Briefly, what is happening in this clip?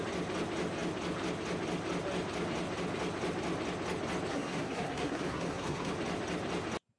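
Old frame sawmill (gang saw) running unloaded: a steady, fast rhythmic mechanical clatter over a steady hum.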